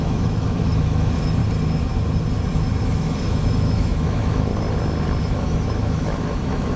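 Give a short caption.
Single-engine light airplane's piston engine and propeller running at low taxi power, heard inside the cockpit as a steady, even drone.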